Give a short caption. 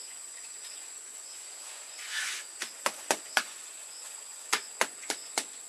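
A trowel scraping and smoothing a bed of wet concrete mix in short, irregular raspy strokes.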